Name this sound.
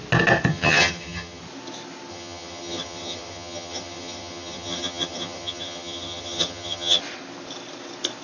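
electric screwdriver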